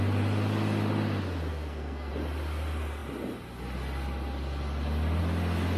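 Off-road tow vehicle's engine pulling a stuck Range Rover through soft sand on a tow rope. It is loud and labouring at first, eases off about a second in, and pulls hard again near the end, over a steady hiss of wind and tyres.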